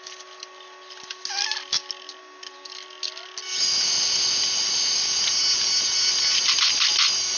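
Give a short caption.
A bench mill-drill's motor running steadily while a twist drill cuts through the wall of a steel box-section tube.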